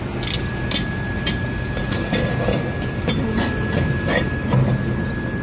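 Irregular metal knocks and clicks, about a dozen, from hands and tools working the die and its clamp on a chain link fence machine. Under them runs a steady low hum and a thin high whine.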